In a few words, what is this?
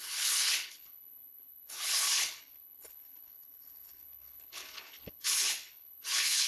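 knife sharpening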